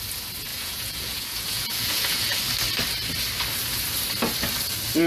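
Collard greens frying uncovered in bacon grease in a skillet, a steady sizzle, while a wooden spatula stirs them, with a few light clicks of the spatula against the pan.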